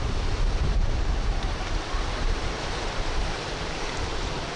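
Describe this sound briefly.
Steady rush of ocean surf breaking at an inlet, with wind buffeting the microphone in uneven low rumbles.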